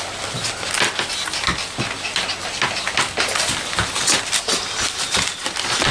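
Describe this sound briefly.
Five-week-old English Bull Terrier puppies scrambling about and climbing over a lap. There are many small clicks and scratches from their claws and bodies.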